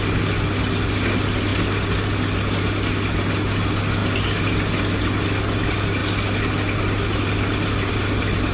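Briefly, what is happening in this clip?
Steady bubbling and trickling of aerated water in a small fish tank, with faint tiny pops, over a constant low hum.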